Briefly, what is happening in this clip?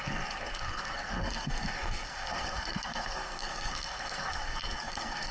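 Underwater ambience on a coral reef: a faint steady hiss of water with scattered, irregular sharp clicks and crackles.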